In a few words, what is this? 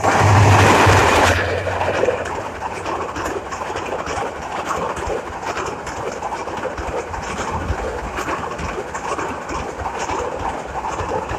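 train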